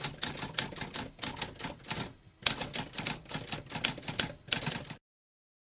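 Typewriter keys being struck in a quick, uneven run of clicks, with a brief pause about two and a half seconds in, stopping abruptly after about five seconds.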